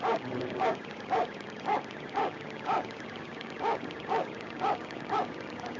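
Police siren sounding in short, quick sweeps about twice a second, heard from inside the pursuing patrol car.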